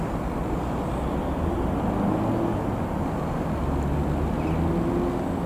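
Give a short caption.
An Ikarus C-42 microlight's Rotax 912 four-cylinder engine and propeller droning steadily as it flies overhead, under a steady outdoor rumble.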